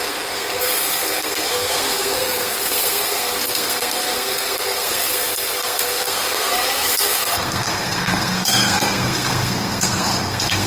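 Batter-coated paneer cubes deep-frying in hot oil in a steel kadhai, a steady sizzling hiss, with a few light clicks in the second half.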